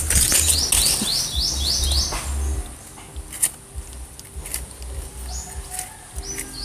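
Two sharp knocks about a second apart, a bolo blade striking a bamboo shoot, with a bird singing a rapid run of short high chirps over the first two and a half seconds. After that it goes faint, with only scattered ticks and chirps.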